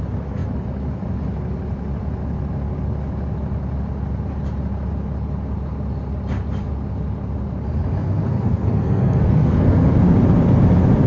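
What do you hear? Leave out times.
Caterpillar C13 diesel engine of a NABI 40-SFW transit bus, heard from the rear seats inside the bus.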